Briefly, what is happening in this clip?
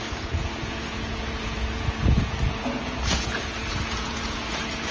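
A steady machine hum with a constant low tone, with scattered short clicks and rustles of plastic packaging film being cut and handled while it is threaded into a vertical packing machine.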